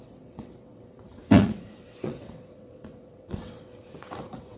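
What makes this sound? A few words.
monitor handling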